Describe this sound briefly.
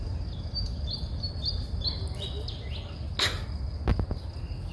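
Outdoor ambience of insects buzzing steadily at a high pitch over a low rumble, broken by a few sharp clicks.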